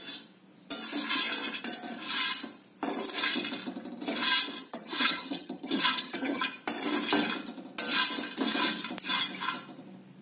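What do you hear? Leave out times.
A steel spatula scraping and stirring whole star anise and marathi moggu (kapok buds) around a stainless steel kadai as they dry-roast.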